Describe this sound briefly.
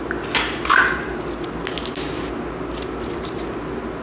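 Hands squeezing and pressing slime in a plastic tub: scattered sharp pops and short squelches, about a dozen.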